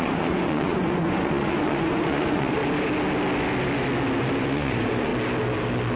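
Piston engines of propeller-driven biplanes droning steadily in flight at an even, loud level, with a heavy hiss over the low engine tones.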